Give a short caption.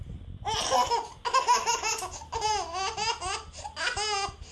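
Baby laughing in repeated bouts of quick, high-pitched laughs, with short breaks between them.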